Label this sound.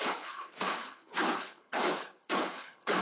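scraping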